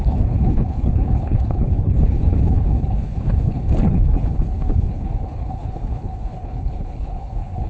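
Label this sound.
wind noise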